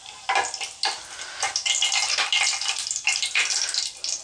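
Cumin seeds and whole spices (black pepper, cinnamon, cloves, cardamom) crackling and sizzling in hot oil in a steel pan, busier from about two seconds in. A steel ladle knocks and scrapes against the pan a few times as the spices are stirred.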